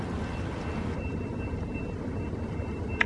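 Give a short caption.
Railroad grade-crossing warning bell ringing, two steady high tones, over a steady low rumble.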